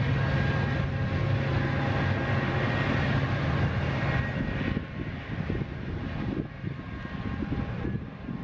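MARC bilevel commuter train rolling past: a loud steady rumble of wheels on rail with a low hum. About halfway through, the hum drops away and the sound turns into a rougher, choppier clatter.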